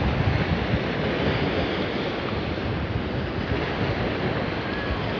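Waves on a choppy sea sloshing steadily, with wind buffeting the microphone in a low rumble.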